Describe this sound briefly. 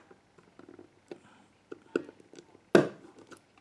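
Hands working on the opened plastic arm of a GHD 5.0 hair straightener and its wiring.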